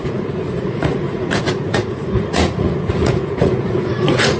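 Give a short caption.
A small cardboard microphone box being handled and opened by hand: scattered rustles and light clicks of card sliding and flaps lifting.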